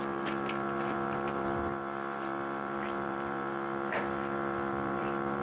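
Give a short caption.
Viking portable tire inflator's small electric compressor running steadily, airing up a Jeep tire, with a steady hum that grows slightly louder as it goes.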